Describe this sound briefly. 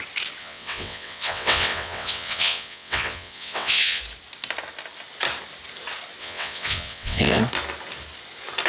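Nuts in their shells being cracked in a small metal bench vice used as a nutcracker: a series of sharp cracks and clicks of breaking shell at irregular intervals.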